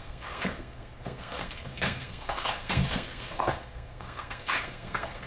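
Hands handling cardboard trading-card boxes and wrapped packs: scattered taps and rustles, a few sharper clicks about two, three and four and a half seconds in.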